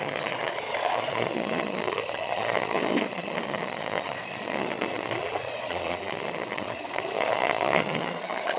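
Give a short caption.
Plarail battery-powered toy train running along plastic track, heard close up from a camera riding on it.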